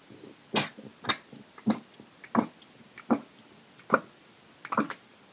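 A cat hacking and retching about eight times, roughly one heave every two-thirds of a second, as it brings up a hairball.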